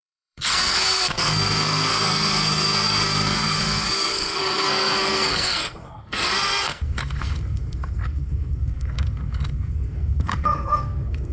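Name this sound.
cordless drill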